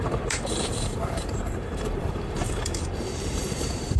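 Shears snipping through aluminium bonsai training wire: one sharp snip about half a second in, then faint ticks and scraping of the wire, and a short low thump near the end.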